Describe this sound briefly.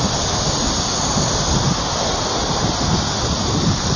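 Cicadas calling.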